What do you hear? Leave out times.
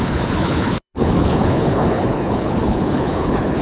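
Breaking ocean surf and wind buffeting the microphone: a steady rushing noise with a strong low rumble.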